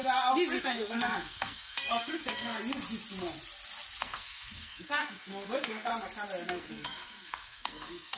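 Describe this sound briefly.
Sliced sausage and tomatoes sizzling in a frying pan while a wooden spatula stirs and scrapes through them.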